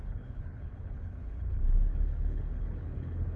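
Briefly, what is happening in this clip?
Inside a moving car's cabin: a steady low rumble of engine and road noise, swelling a couple of times.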